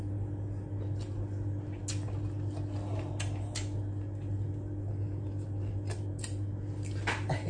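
Mouth-eating sounds of a person eating with his hands: scattered wet clicks and smacks from chewing and licking his fingers. A steady low electrical hum runs underneath.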